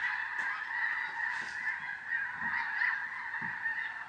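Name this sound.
goose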